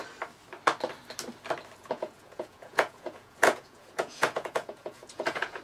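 Irregular sharp clicks and knocks of a screwdriver and hands on a vacuum cleaner's plastic housing as its screws are taken out.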